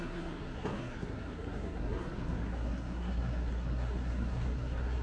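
Forklift engine running as the forklift drives forward under load, a steady low rumble that grows louder about two seconds in.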